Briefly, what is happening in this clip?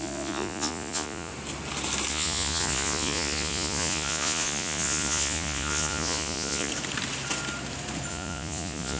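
Tracked hydraulic excavator working in demolition debris: a steady diesel engine drone with hydraulic whine rising and falling as the arm moves, and scattered crunching and cracking.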